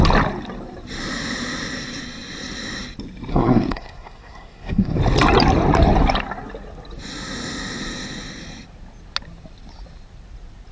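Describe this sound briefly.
Scuba diver breathing through a regulator underwater.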